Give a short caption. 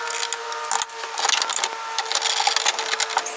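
Screwdriver and bare copper ground wires being worked in a metal breaker panel: frequent small metallic clicks, taps and scrapes as screws are turned and wires moved from the neutral bus to a separate ground bus bar.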